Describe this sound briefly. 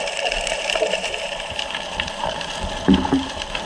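Shallow water sloshing and splashing around the hands, with irregular knocks and splashes, over a steady faint high whine.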